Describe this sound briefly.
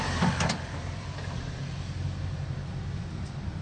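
Hyster H7.0FT LPG forklift engine idling steadily, heard close at the open engine compartment.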